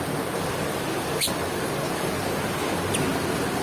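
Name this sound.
lovebird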